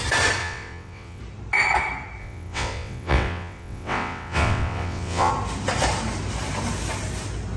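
Metal cookware being handled: a pull-out pot drawer opened and a small stainless saucepan taken out and set on the cooktop, giving about seven sharp clanks and pings, the loudest near the start and about one and a half seconds in.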